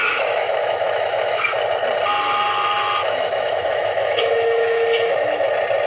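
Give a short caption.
Gravel scraping and clattering as radio-controlled model construction machines push and scoop it, with the whine of their small electric motors.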